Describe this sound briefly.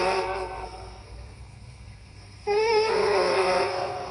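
A sleeping dog snoring close into a microphone held at its nose.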